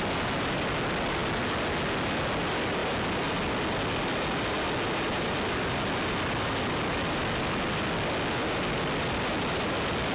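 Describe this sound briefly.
Radjet 800 electric flying wing's motor and pusher propeller at sustained high throttle, heard from a camera on board the plane, mixed with the rush of air over the airframe. The sound is loud and steady, a dense roar with no change in pitch.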